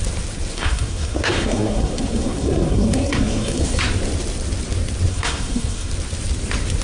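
Wood fire crackling in a fireplace, with sharp pops about every second, over a constant low rumble of thunder and the hiss of rain. A louder roll of thunder swells about one and a half seconds in.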